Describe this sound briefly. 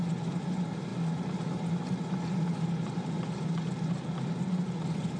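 Homemade shop-vac foundry forge burning steadily with a crucible of aluminum dog tags on top: a constant low hum over a rushing noise from the burner as the metal heats toward melting.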